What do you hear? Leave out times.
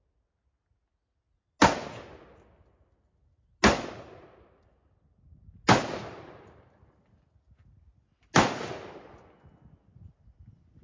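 Single shots from two semi-automatic AR-15-pattern rifles, a Colt AR15 A4 and a Sig M400 Tread.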